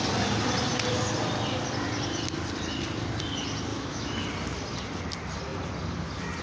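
Motorcycle engine running steadily, with a few short bird calls two to four seconds in.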